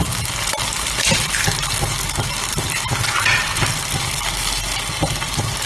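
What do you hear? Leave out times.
Tomato and onion sauce with eggs in it sizzling softly in a frying pan.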